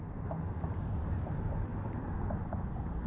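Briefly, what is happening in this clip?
Steady low outdoor rumble, with faint light ticks from a spinning reel being cranked to reel up a hooked fish.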